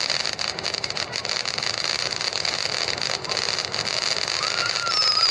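Ground fountain firework spraying sparks: a dense, rapid crackle over a steady hiss. Near the end a high whistle falls in pitch.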